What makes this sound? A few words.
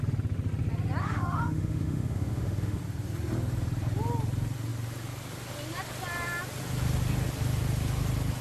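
motorcycle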